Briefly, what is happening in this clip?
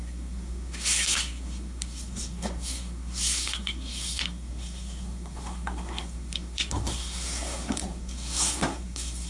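Thin kami paper being folded and creased by hand.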